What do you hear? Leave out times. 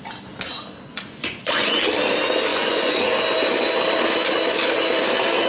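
Electric hand mixer beating cake batter in a stainless steel bowl.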